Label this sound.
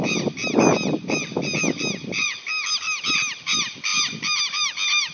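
lapwing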